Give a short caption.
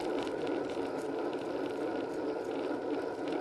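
Steady rushing noise of a bicycle on the move, tyres on the road and wind.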